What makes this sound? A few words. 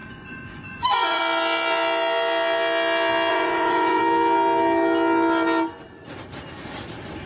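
train horn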